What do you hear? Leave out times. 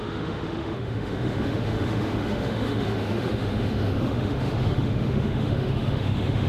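A boatyard travel lift's engine running steadily while it lowers a sailboat in its slings.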